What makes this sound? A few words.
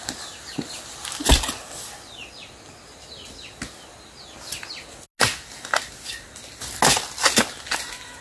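chopping tool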